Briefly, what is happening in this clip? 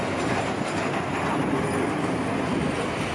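Loaded container flat wagons of a long freight train rolling steadily past at close range: continuous wheel-on-rail rumble and clatter.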